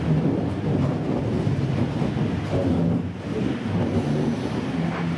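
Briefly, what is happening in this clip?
Continuous shuffling, rustling and creaking of people moving to kneel for prayer, with some low murmuring.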